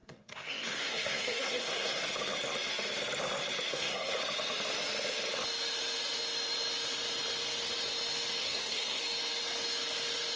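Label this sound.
hand mixer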